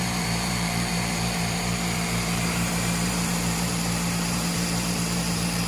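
Compressed-air Tesla turbine running steadily at speed, driving two brushless generators through 3.6:1 gears: a constant low hum from the generators with a steady high whine from the gears and bearings.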